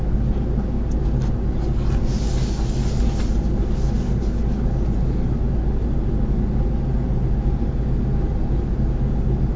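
A steady low hum throughout, with a brief rustle of paper sliding over the table about two seconds in.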